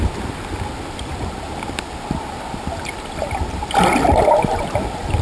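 River water heard through an action camera held underwater: a faint, even rush of current, with a brief louder swirl of water about four seconds in.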